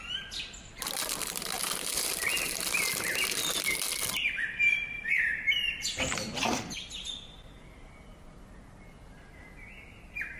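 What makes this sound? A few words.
bird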